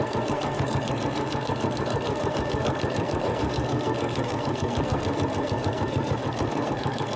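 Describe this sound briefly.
Electric sewing machine stitching bias tape through six or seven layers of fabric and batting, working hard because of the thickness.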